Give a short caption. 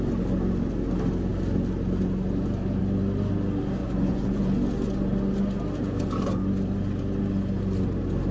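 Cub Cadet zero-turn riding mower running steadily while mowing pasture, its engine a constant even drone, with a couple of faint ticks along the way.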